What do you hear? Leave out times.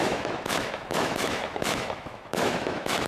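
Tropic Eagle 41 firework battery, a 25-shot cake, firing.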